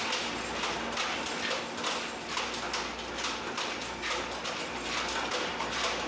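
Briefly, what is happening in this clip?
Belt-driven sisal decorticating machine running: a loud, continuous mechanical clatter with a steady hum and many rapid knocks as it strips the leaves into fibre.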